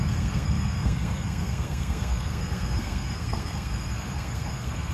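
Distant thunder rumbling low and dying away over steady rain hiss, with a faint, steady high trill of night insects underneath.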